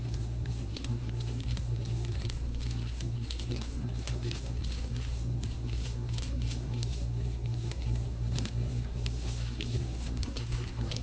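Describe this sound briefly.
Soft, continual crackling and rustling of a forearm-and-elbow deep-tissue massage pressing and working over a bare back on a padded treatment table, over a steady low hum.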